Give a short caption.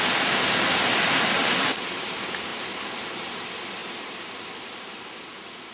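Mountain stream rushing over rocks in a gorge.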